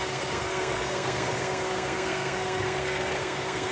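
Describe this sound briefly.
iRobot Roomba 618 robot vacuum running, a steady motor hum of its vacuum fan and brushes with a few constant tones, heard from on board the robot.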